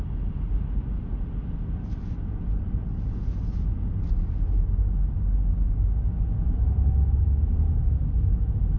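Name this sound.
car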